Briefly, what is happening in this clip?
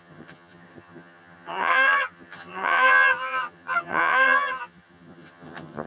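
Canada goose honks and clucks, several callers at once.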